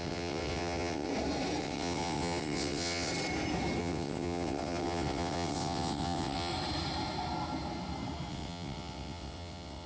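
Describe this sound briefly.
Alstom Citadis low-floor tram passing close by.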